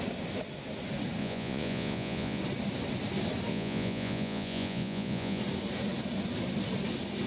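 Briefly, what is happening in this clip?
Freight cars of a long mixed freight train (covered hoppers, tank cars, boxcars) rolling past: a steady rumble and rattle of steel wheels on the rails.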